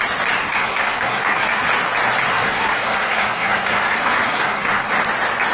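Audience applauding, many hands clapping at once, easing off slightly near the end.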